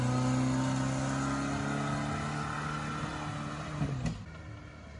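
Lada Niva's engine running hard under load at a steady pitch. About four seconds in the pitch falls away and the sound drops to a quieter, lower engine hum.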